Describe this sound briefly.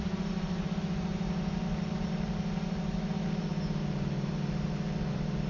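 Quadcopter drone's motors and propellers buzzing steadily, heard through its onboard camera, the pitch dropping and shifting several times as it manoeuvres.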